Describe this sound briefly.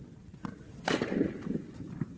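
Tennis ball struck by rackets.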